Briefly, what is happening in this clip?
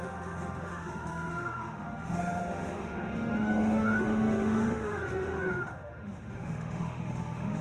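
ATV engine running while riding over snow, its pitch rising and falling with the throttle, over a steady rush of noise.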